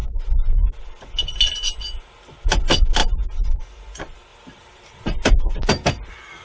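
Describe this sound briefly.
Irregular clunks, knocks and rattles of hardware and tools being handled around a mobility scooter lift.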